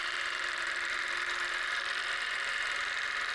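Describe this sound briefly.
Longarm quilting machine running steadily as it stitches free-motion through a quilt, an even mechanical whir.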